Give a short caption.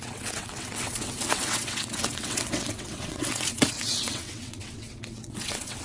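Plastic packaging crinkling and rustling as a rolled diamond-painting canvas is slid out of its clear plastic sleeve, with scattered sharp crackles.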